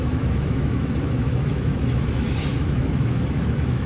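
A steady low rumble with a faint hum underneath, unchanging throughout.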